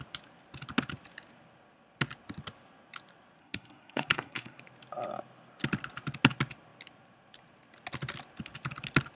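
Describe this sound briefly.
Typing on a computer keyboard: quick runs of key clicks in bursts, with short pauses between them.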